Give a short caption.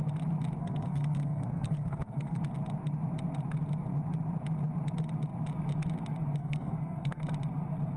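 Steady, loud low rumble of road and wind noise picked up by a handlebar-mounted camera on a bicycle rolling alongside queued traffic, with the engines of nearby cars, vans and a bus mixed in.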